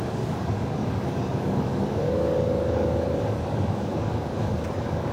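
Cabin noise of a Peugeot 5008 with the 1.2-litre three-cylinder turbo petrol engine, accelerating: steady road and tyre rumble under the engine. About one and a half seconds in, a thin steady tone rises slightly in pitch and holds.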